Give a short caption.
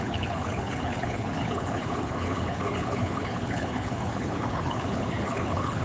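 Steady trickle and splash of water running through a large reef aquarium's circulation system.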